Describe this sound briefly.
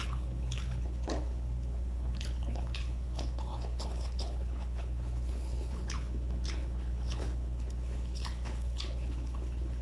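A man chewing and biting a meal of lechon and rice close to the microphone: wet mouth sounds with irregular sharp crunches and clicks, over a steady low hum.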